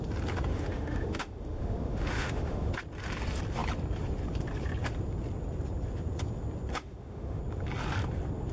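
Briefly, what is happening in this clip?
Machete blade chopping into a banana trunk and its fibrous, watery sheaths being torn and peeled away: a handful of sharp chops spread out, with crunching and tearing between them.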